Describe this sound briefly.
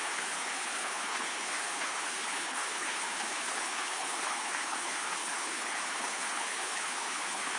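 Fast river white water rushing over a rocky ledge: a loud, steady rush of falling water that does not change.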